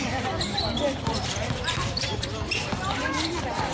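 Basketball game play: a ball bouncing on a hard court in sharp, uneven knocks, with players' and onlookers' voices calling out over it.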